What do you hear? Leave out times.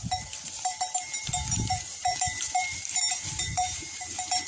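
Bells worn by a flock of sheep clinking in an uneven, continual patter.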